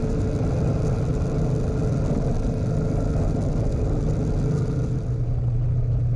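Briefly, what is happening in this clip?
Suzuki DR650's single-cylinder four-stroke engine running steadily at cruising speed on a dirt road, mixed with wind and tyre noise.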